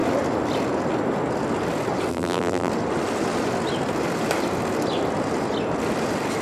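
Steady outdoor background noise, with a few faint high clicks scattered through it.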